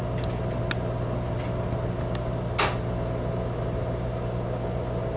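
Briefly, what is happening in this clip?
Steady electrical hum of running aquarium equipment, such as a filter, heard in a quiet room.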